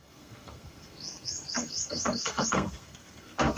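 A bird calling: a quick run of about eight short, high, rising chirps, evenly spaced. A loud bump and rustle follow near the end.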